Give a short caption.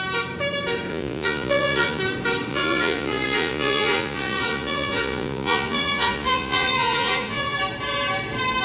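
A coach's engine runs as it pulls past and away.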